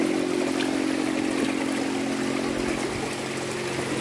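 Forest stream running, an even hiss of water, under a steady low mechanical hum that weakens after the first second or so.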